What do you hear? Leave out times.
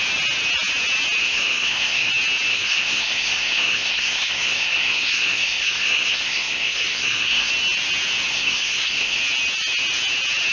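Ultrasonic cleaning tank running with degassed fine-bubble liquid circulation: a steady, high-pitched hiss from cavitation in the water.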